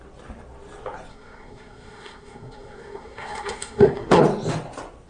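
Handling noise from a silicone baby bib being pulled off over a plastic high chair, with a cluster of loud knocks and clatter about three and a half seconds in; faint room tone before it.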